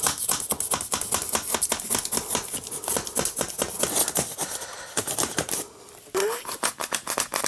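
Utility knife blade cutting through a pink extruded polystyrene foam board, a rapid run of crackling scrapes as the blade is pushed through. There is a short pause about six seconds in, then a brief squeak as the cutting starts again.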